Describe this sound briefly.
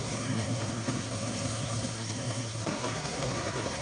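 Massey Ferguson 385 tractor's diesel engine running steadily while it drives a trailed wheat straw chopper-blower that chops stubble and blows it into a trolley.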